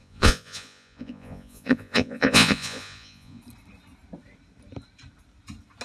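A single .22LR rimfire benchrest rifle shot about half a second in. A quick run of sharp metallic clicks and clacks from the rifle's bolt action follows, with a few faint clicks near the end.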